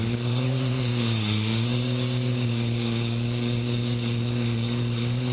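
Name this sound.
drone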